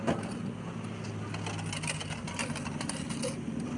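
Japanese drink vending machine paying out change from a 500-yen coin: small coins clinking down into the return slot, with a single click just after the start, over a steady low hum.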